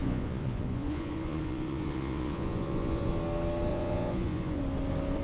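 Bajaj Pulsar NS200's single-cylinder engine running through an Akrapovic slip-on exhaust with its dB killer removed, heard from the rider's seat while riding. The engine note rises about half a second in as the throttle opens, holds steady, then drops about four seconds in.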